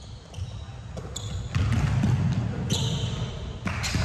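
Basketball being dribbled on a gym floor during a game, with a series of thuds and short high squeaks.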